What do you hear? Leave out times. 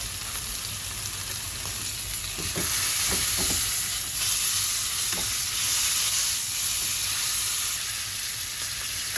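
Beef sizzling steadily as it sears in oil in a hot nonstick frying pan. Now and then metal tongs click against the pan as the meat is turned.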